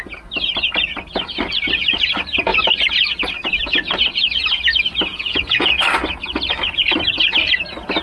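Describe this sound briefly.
A flock of 38-day-old silver laced Wyandotte chicks cheeping continuously, many high-pitched chirps overlapping at once.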